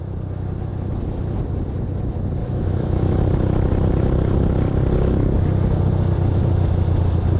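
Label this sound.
motorcycle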